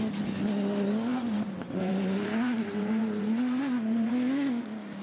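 Warrior off-road racing buggy's engine running hard, its note rising and falling with the throttle. It breaks briefly about two seconds in and drops away near the end.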